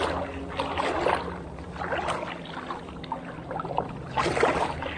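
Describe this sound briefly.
Water sloshing and splashing around the legs of a person wading through knee-deep water on a shallow flat, in uneven splashy strides, over a steady low hum.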